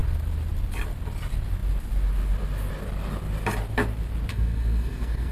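Steady low rumble, with a few sharp taps about half a second in and a cluster around three and a half seconds in: a flat wooden spatula knocking against gözleme flatbreads and the metal top of a wood-burning stove.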